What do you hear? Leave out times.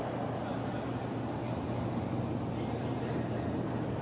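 Curling stone running on the pebbled ice with brooms sweeping in front of it, a steady train-like rumble.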